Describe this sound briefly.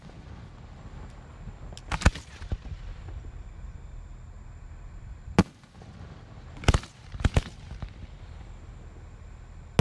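Aerial fireworks shells bursting overhead.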